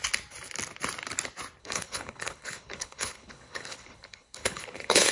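Crinkling plastic packet being cut open with scissors, with small clicks and crackles throughout and a louder burst of rustling about four and a half seconds in.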